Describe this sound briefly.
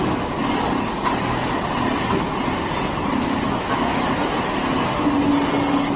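Rotary goat milking parlour machinery running: the steady mechanical noise of the turning platform and milking equipment.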